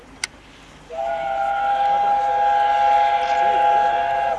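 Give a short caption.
Peppercorn A1 steam locomotive 60163 Tornado sounding its chime whistle.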